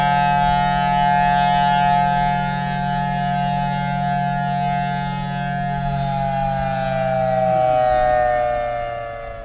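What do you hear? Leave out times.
Federal Signal Thunderbolt 1000T two-tone siren sounding its steady chord over the drone of its blower, loudness rising and falling as the horn rotates. It sounds loud and healthy.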